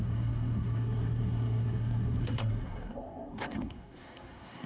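The 2014 Porsche 911 Carrera S's naturally aspirated 3.8-litre flat-six idling steadily, then shut off about two and a half seconds in, right after a couple of sharp clicks. A short beep and another click follow, then soft handling noises.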